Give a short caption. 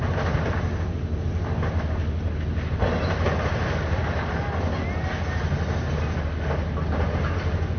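Hitachi excavator's diesel engine running steadily while its demolition grab tears into the station building, with several bursts of crunching, scraping metal and falling debris.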